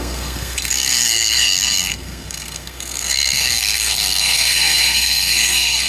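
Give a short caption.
Air carbon arc gouging on a cracked steel tank: a loud, continuous crackling rasp that cuts old cracks out of the metal before they are re-welded.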